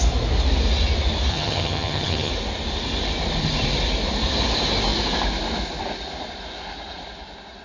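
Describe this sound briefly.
A Class 67 diesel locomotive and its train of Mk4 coaches with a Class 82 driving van trailer pass at speed.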